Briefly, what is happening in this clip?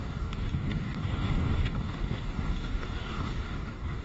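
Skis hissing and scraping over groomed snow in a run of turns.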